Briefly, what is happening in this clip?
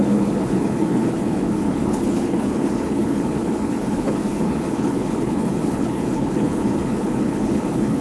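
Steady in-cabin noise of a car driving slowly: a low, even hum of engine and tyres on the road.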